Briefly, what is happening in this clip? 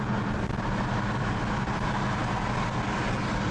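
Steady cabin noise of a car cruising on a highway: a low drone with an even rushing hiss, unchanging throughout.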